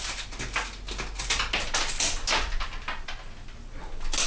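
Floristry scissors cutting through thick bouquet stems: a run of sharp snips and crunches, the loudest about two seconds in and near the end, as the really stubborn stems take several cuts.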